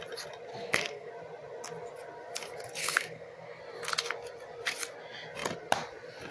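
Plastic DVD cases being handled, opened and snapped shut: a series of sharp clicks and clacks at irregular intervals, about seven in all.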